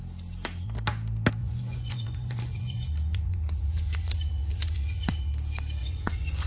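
Small plastic building bricks clicking and snapping as they are pressed together and handled: many quick, sharp clicks, with a low steady drone underneath that changes pitch twice.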